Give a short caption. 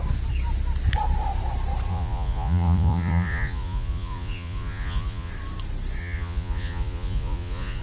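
Rural outdoor ambience: birds calling on and off over a steady high-pitched drone, with a low wind rumble on the microphone.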